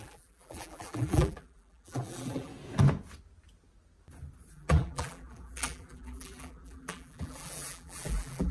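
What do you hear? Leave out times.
Desk drawer sliding open and shut and objects being picked up and set down on a desktop: a series of separate knocks and clunks.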